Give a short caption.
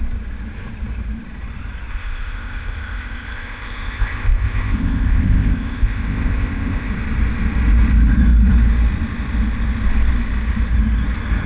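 Motorcycle riding along a street: the engine runs steadily with a low wind rumble on the microphone.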